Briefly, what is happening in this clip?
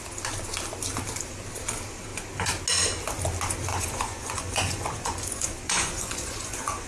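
A utensil stirring wheat-flour slurry in a bowl, clicking and tapping against the bowl at an irregular pace.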